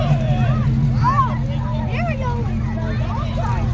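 Crowd of spectators talking, with children's voices calling out over one another, above a steady low hum from a slow-moving vehicle engine.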